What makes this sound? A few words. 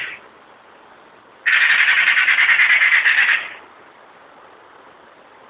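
magpie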